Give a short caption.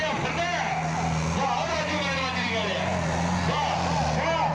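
Preet 6049 diesel tractor engine running hard and steady under load, dragging a weighted sledge through dirt. Men's voices shout over it throughout.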